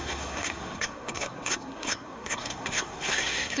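A hand tool scraping against the face of an excavated brick wall, heard as a run of short, sharp scrapes and clicks. Before it, a low steady hum stops about a second in.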